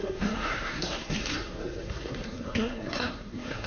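Footsteps splashing through shallow water on a wet concrete tunnel floor: several uneven wet slaps and splashes.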